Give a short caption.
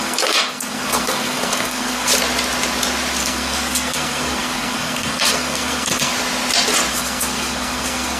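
Cordless impact driver driving screws into a wooden frame in several short bursts, with clicks and knocks from clamps and timber being handled between them.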